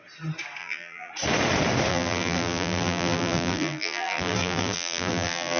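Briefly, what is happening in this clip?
Compressed-air spray gun hissing as it blasts cleaning spray onto the exposed clutch-side crankcase and gears of a motorcycle engine.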